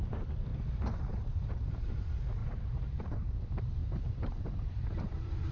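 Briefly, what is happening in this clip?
Heavy wind buffeting the microphone on a moving vehicle: a loud, steady low rumble with scattered short knocks.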